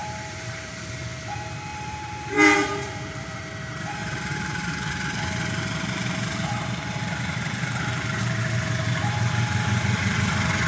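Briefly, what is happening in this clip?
KAI CC 201 diesel-electric locomotive hauling a train approaches and passes.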